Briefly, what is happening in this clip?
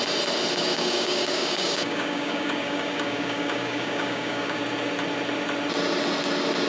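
TIG welding arc on small stainless steel round parts turning on a welding turntable.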